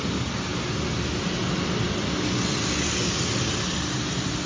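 Conveyor-fed industrial sanding machine running steadily, a routed panel passing through on its feed belt. The noise is an even whir with a faint low hum and a high hiss.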